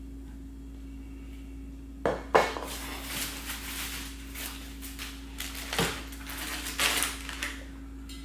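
Chrome exhaust pipes and heat shields clinking and knocking, with packing material rustling, as they are handled out of the shipping box. The handling starts about two seconds in as a run of irregular knocks and clatters, the sharpest near the start; before that only a steady low hum.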